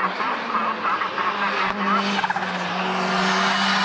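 Rally car running hard up a hill climb, its engine revs rising and falling as it brakes and slides through a hairpin bend, with some tyre squeal.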